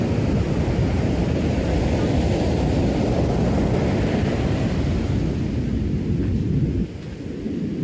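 Ocean surf breaking on the shore, mixed with wind buffeting the microphone: a steady low rumble that eases a little about six and a half seconds in.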